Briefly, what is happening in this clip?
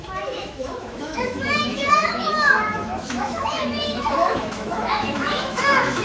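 Several children's voices talking and calling out over one another, high-pitched and without clear words.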